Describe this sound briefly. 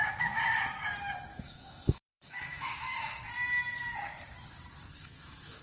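Two faint rooster crows in the distance, over a steady pulsing chorus of crickets.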